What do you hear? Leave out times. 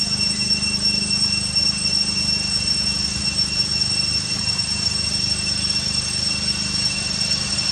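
Outdoor ambience: a steady low rumble under a constant high-pitched whine.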